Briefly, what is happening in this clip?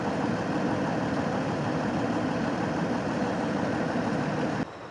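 A heavy vehicle's engine idling steadily.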